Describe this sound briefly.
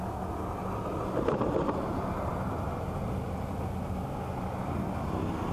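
Diesel locomotives of an approaching freight train running in the distance: a steady low rumble and hum, with a few brief louder noises along the way.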